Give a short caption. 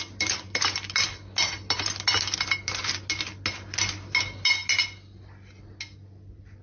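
Metal teaspoon stirring glass-hard homemade lozenges on a plate to coat them in powdered sugar.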